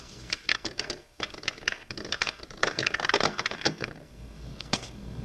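Quick, irregular clicks and taps of hard plastic Play-Doh toy pieces being handled, coming in clusters and thinning out near the end.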